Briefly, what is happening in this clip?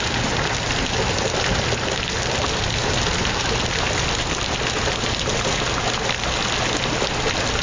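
Torrential rain pouring down in sheets, a loud, steady hiss of heavy rain on roofs and ground.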